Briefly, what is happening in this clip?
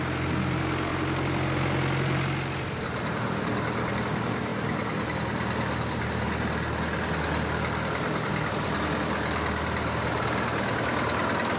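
Diesel farm tractors, vintage and modern, running as they drive past one after another, the engine note changing as each tractor passes.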